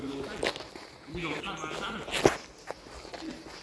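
A few footsteps on a tarmac drive, with faint voices talking at a distance.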